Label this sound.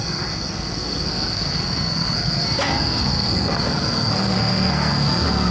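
insects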